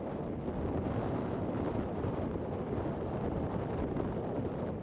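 Steady wind buffeting the microphone over the running diesel engine of a JCB backhoe loader.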